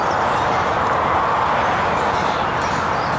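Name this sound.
birds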